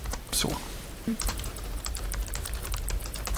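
Typing on a computer keyboard: a quick, irregular stream of key clicks with a low steady hum underneath.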